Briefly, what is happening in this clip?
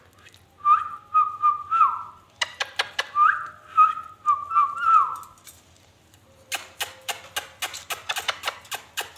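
Whistling in short phrases of a few notes, among many sharp clicks.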